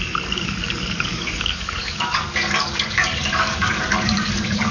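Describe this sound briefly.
Water running out of a fill-pipe fitting and trickling into a stainless steel water pan inside an offset smoker's cook chamber.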